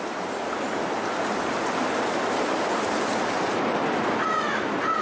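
A creek rushing steadily, with a bird giving two short calls close together near the end.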